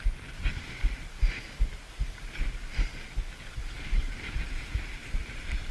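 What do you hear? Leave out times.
Skis sliding and scraping over snow, with wind buffeting the microphone and scattered sharp clicks and knocks.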